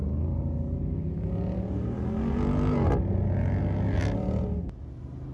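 Jeep Wrangler 392's 6.4-litre HEMI V8 revving hard under throttle in sand, its pitch climbing for a couple of seconds to a loud peak. The sound breaks off sharply about three seconds in and again near the end, each time dropping to a quieter engine note.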